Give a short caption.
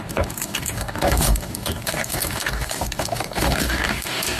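A key ring jangling and a key clicking in a deadbolt lock as it is worked, with sharp metallic clicks scattered throughout.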